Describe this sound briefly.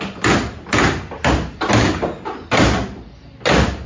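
Repeated hammer blows on a car's rear wheel-arch panel, beating the guard back into shape.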